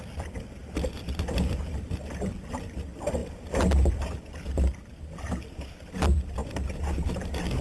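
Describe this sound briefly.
Outrigger canoe moving through ocean chop: water rushing and slapping against the hull over a steady low rumble.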